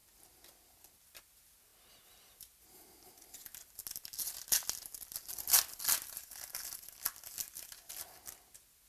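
Foil wrapper of a football trading-card pack being torn open and crinkled by hand: a dense run of crackling rips from about three and a half seconds in, loudest in the middle and fading out near the end. A few faint clicks come before it.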